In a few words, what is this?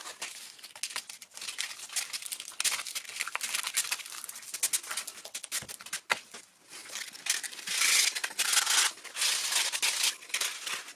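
woodworking tools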